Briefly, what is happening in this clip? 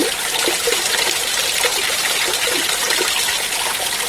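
Small forest creek splashing steadily over a low cascade, with scattered small plops of water through the steady rush.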